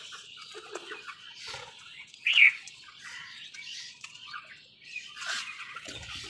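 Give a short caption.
A flock of birds chirping and squawking.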